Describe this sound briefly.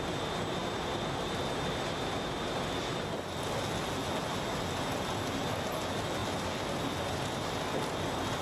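Packaging-line conveyors and automated handling machinery running steadily, giving a dense, continuous factory noise with a faint high whine on top.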